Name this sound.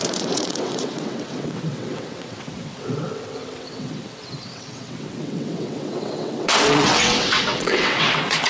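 rifle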